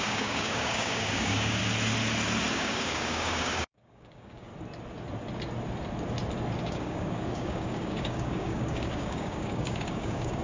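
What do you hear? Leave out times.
A fire engine's siren winding down.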